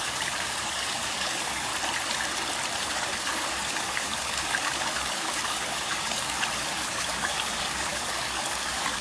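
Steady trickle of running water, with many small splashes and drips over it.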